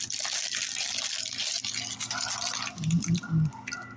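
Close-up wet chewing and smacking mouth sounds of someone eating, then a few short hummed "mm" sounds about three seconds in.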